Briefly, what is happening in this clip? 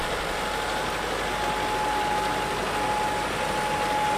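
John Deere 6130R tractor on rubber tracks running under steady load while pulling a working AVR potato harvester, with a steady high whine over the engine.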